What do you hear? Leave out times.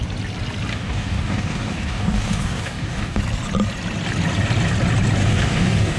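Grey water from a travel trailer's grey tank pouring through a corrugated sewer hose into a dump station inlet.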